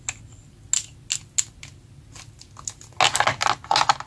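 Scattered light plastic clicks and taps, then a burst of crinkling and clicking about three seconds in, as tubes of nail extension gel are moved about in a thin plastic packaging tray.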